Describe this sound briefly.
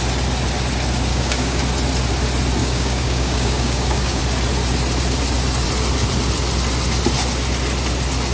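Shaktiman multicrop thresher running at a steady speed while threshing castor: a constant low drone under an even rushing, rattling noise of seed and husk going through the machine.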